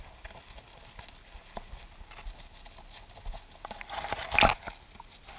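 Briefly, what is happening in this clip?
GoPro in its waterproof housing being lowered through a hole in the ice.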